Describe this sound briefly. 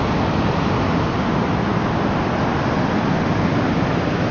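Steady rushing of ocean surf and wind.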